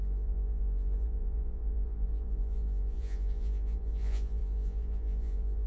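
Disposable gloves being pulled onto the hands and worked into place: soft rubbing and rustling a handful of times, over a steady low hum.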